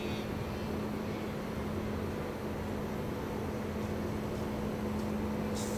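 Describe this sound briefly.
Steady low drone of ships' engines, with a constant deep hum, from the tug and ferry working in the harbour.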